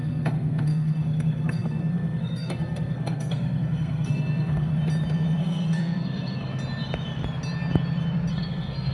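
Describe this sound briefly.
Horn of a one-eighth scale ride-on model diesel locomotive giving two short blasts, the signal for moving off.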